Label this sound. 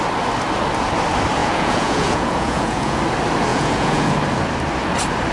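siren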